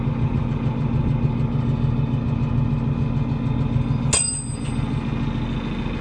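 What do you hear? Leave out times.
An engine running steadily at a constant speed.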